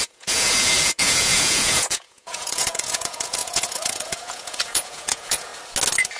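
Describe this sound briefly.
Light metal clicks and handling of steel brake and shaft parts, with several short hissing bursts, broken by brief silent gaps.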